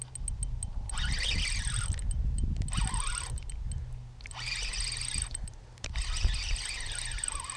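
Fishing reel cranked in three spells, its gears whining in a wavering pitch as line is retrieved while a hooked bass is brought in.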